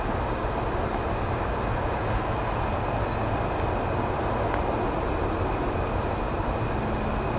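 Crickets chirping in a steady, high, faintly pulsing trill over a low background hum.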